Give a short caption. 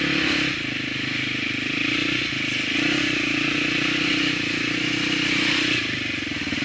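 Enduro dirt bike engine running and revving under load as it rides through a shallow river.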